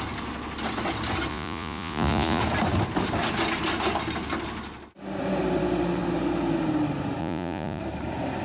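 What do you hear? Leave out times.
Natural-gas automated side-loader garbage trucks running while the hydraulic arm grabs, lifts and tips wheeled trash carts into the hopper, with clanks and bangs from the cans.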